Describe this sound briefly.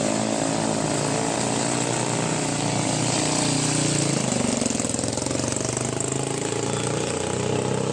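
Historic racing motorcycle engines revving as the bikes ride off and pass by, their pitch rising and falling with each blip of the throttle.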